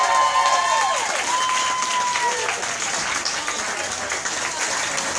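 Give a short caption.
A small crowd applauding and cheering.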